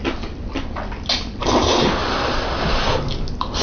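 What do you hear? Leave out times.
Close-up eating sounds: chewing and slurping of Chapagetti black-bean noodles, with chopsticks clicking against bowls and the pan.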